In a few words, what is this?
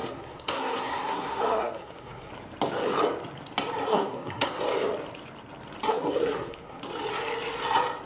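stirring spoon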